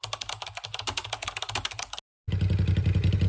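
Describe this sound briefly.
Ducati SuperSport's L-twin engine running through an Austin Racing (AR) aftermarket exhaust: a steady deep idle.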